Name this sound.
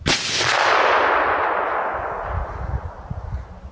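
rifle shot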